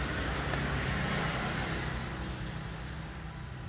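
A small motorcycle engine idling steadily, growing gradually fainter toward the end.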